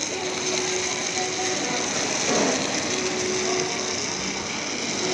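Chicken and vegetables in brown sauce sizzling and bubbling on a hot sizzling plate: a steady, dense crackling hiss.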